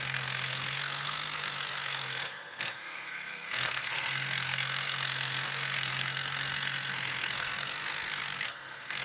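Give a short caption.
Cordless Makita drill running in long steady bursts with its bit working inside a PVC drain pipe, cutting the plastic.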